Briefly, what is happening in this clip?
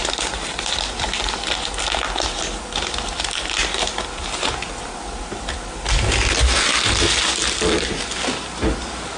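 Foil wrapper of a Panini Stars & Stripes baseball card pack crinkling and tearing as it is ripped open and peeled off the cards, in many small crackles.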